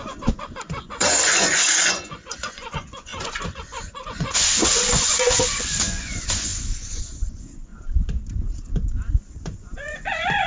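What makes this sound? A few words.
rooster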